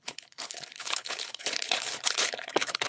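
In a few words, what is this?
candy wrapper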